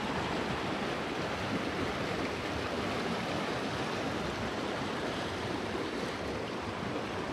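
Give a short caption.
Water rushing over rocks in a shallow mountain stream with small cascades, a steady full splashing flow.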